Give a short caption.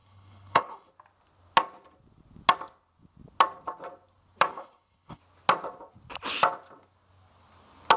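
Heavy Becker BK3 chopping knife (1.3 lb, 1095 Cro-Van steel) chopping into a weathered wooden stair handrail, biting out chips.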